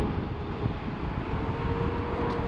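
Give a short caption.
Boeing 777 jet engines on final approach, passing low and close: loud, steady jet noise with a whine that slides slightly lower as the aircraft goes by.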